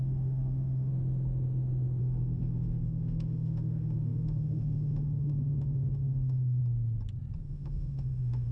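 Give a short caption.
Car engine heard from inside the cabin, its pitch dipping and climbing as the car slows and speeds up.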